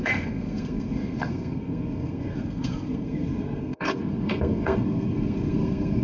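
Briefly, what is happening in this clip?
Kitchenware clinking as milk and seasonings go into a saucepan of boiled potatoes.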